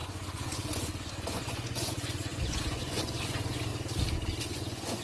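Water from a hose pouring and splashing onto the glass panes of an aluminium-framed display cabinet, over a steady low motor hum.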